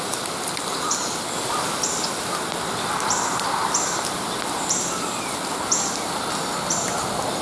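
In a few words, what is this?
forest ambience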